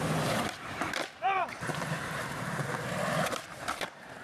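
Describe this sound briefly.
Skateboard wheels rolling on skatepark concrete, broken again and again by the sharp clacks of the board being popped and landing.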